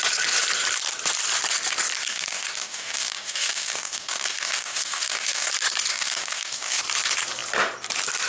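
Foil wrappers of Panini Rookie Anthology hockey card packs crinkling as hands handle them, full of small crackles and clicks.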